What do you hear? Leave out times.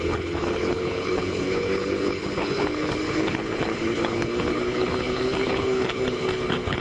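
Motorcycle engine running under way.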